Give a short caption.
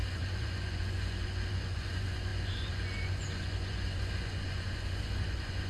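Distant towboat diesel engines running, a steady low rumble that swells a little mid-way as the boat eases its barges into the lock chamber.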